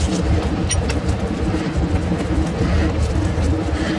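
Steady low machine hum in the workshop, with a few light metallic clicks as a large twist drill is handled and offered up to the mini lathe's tailstock drill chuck.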